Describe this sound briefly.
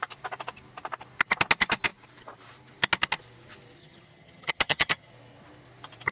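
Japanese chisel being struck with a hammer to chop a mortise in wood.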